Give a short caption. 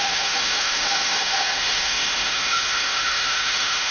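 Bathroom tap running steadily into a sink.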